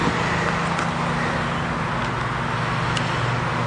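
Steady low hum of distant road traffic, a faint even drone with no breaks. A faint click about three seconds in.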